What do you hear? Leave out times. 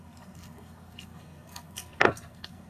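Table noises of a meal eaten by hand: small clicks and knocks of a drinking glass and bamboo skewers on a wooden table.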